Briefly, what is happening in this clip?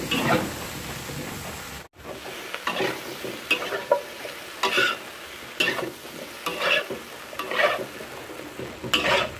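A spatula scraping and turning taro stems and taro chunks in a wok while they sizzle in hot oil.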